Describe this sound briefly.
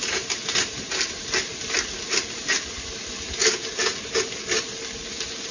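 Celery and carrots sizzling steadily in an electric pressure cooker's pot on the sauté setting, with scattered clicks and knocks from jars and cans being handled on the counter.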